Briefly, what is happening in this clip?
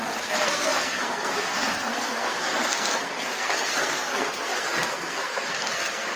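Legs wading through knee-deep floodwater, a steady swishing and sloshing of water.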